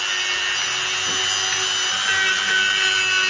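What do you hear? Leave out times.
Rotary tool with a small sanding drum running at high speed, a steady whine with the grit rasping against a toy revolver's metal frame.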